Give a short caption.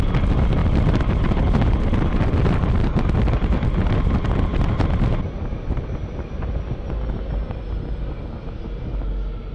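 Cadillac Gage V-100 armoured car driving.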